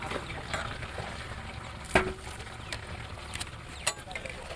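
Metal ladles and spatulas knocking and scraping against large cooking pots of boiling rice: scattered clicks, with one sharp, ringing clank about two seconds in.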